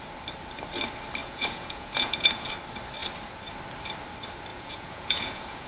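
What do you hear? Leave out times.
Light metallic clicks and clinks of the small steel governor linkage parts of an Allis-Chalmers WD45 tractor engine being handled and fitted together by hand, in scattered bursts.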